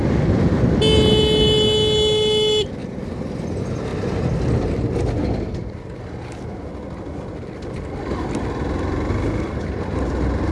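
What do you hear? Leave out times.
Riding noise from a motorcycle on the move: a steady rush of wind and engine.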